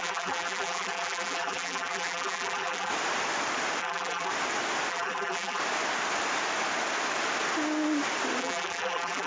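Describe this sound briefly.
Stream water rushing steadily over rocks and down a small cascade.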